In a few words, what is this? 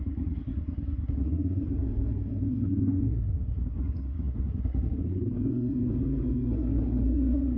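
vehicle engine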